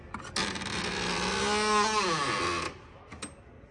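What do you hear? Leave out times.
Cab door of a 1986 Peterbilt 359 being opened.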